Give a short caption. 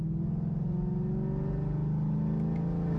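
Chevrolet Camaro SS's 6.2-litre V8, freshly tuned, heard from inside the cabin as the car accelerates from a near stop up to highway speed. The engine note climbs and falls back several times as it shifts up through the gears.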